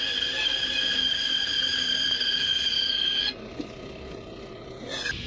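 Bandsaw cutting rough-sawn walnut. It starts suddenly, gives a loud steady high-pitched squealing whine, and cuts off abruptly about three seconds in. Near the end a table saw runs with a steady, noisier whir.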